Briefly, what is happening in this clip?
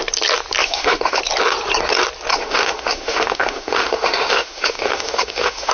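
Close-miked crunching and chewing of crispy fried chicken: crackly bites into the battered crust and chewing.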